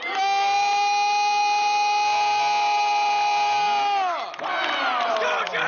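A ring announcer's single long shout, one held vowel drawn out for about four seconds, that drops in pitch at the end as he calls out the fighter's name. The crowd then cheers and whoops.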